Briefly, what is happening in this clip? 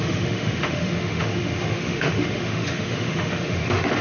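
Stir-frying in a wok: a metal spatula scrapes and clinks against the pan over a steady background hiss, with a few sharper metallic clinks.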